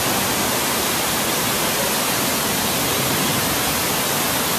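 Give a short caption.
Steady rush of falling water, even and unbroken throughout.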